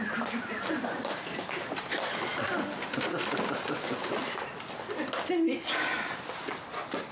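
Footsteps on a hard floor, then knocking and rustling as a handbag is searched for a notebook: a string of short, irregular clicks and knocks.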